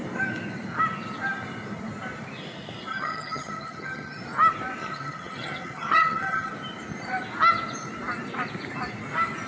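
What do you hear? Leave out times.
Birds calling: a run of short, repeated honk-like calls.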